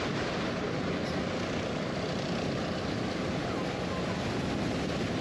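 Sea surf breaking and washing against a rock breakwater, a steady rush of noise, with wind rumbling unevenly on the microphone.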